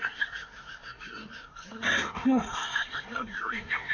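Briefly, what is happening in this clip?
High-pitched, wavering laughter throughout, broken by about five short loud bursts.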